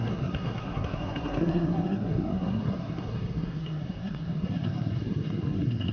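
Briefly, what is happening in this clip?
A small motorcycle engine running while on the move, with road and wind noise.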